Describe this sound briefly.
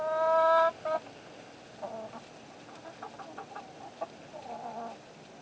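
Backyard chickens clucking in short quick runs.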